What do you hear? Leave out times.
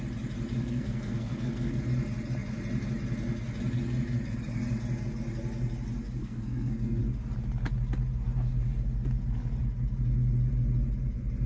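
Ford 390 big-block V8 of a 1967 Mustang GT idling steadily through its dual exhaust.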